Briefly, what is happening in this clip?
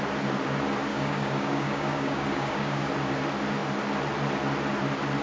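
Fan running steadily: an even, unchanging airy hiss with a low hum beneath it.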